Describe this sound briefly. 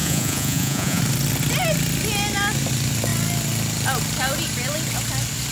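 Quad ATV engine running steadily, with a few short high calls over it.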